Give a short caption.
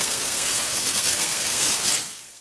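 Angle grinder grinding steel.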